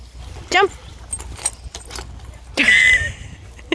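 Short, high calls of a person urging a dog to jump, each call falling in pitch, with a little metallic jingling and clicking in between and a brief rustling burst about three seconds in.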